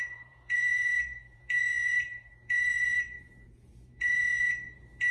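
Microwave oven beeping its alert: a string of high-pitched beeps, each about half a second long, roughly one a second, with one beat skipped near the middle.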